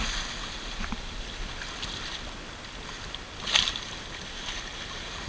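Water rushing and splashing along the hull of a heeled sailboat moving under sail, over a steady low rumble. A brief sharp slap about three and a half seconds in.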